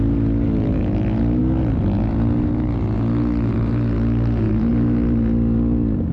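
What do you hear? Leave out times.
Dirt bike engine heard close up from a camera mounted on the bike, its pitch rising and falling again and again with the throttle as it is ridden over sand.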